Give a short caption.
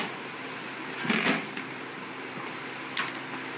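Juki industrial sewing machine stitching pleated seat upholstery in bursts.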